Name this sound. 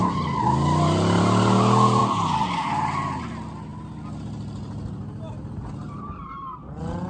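car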